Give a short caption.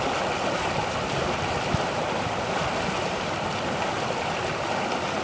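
Creek water rushing and splashing over submerged branches and a rock: a steady, even rush of running water.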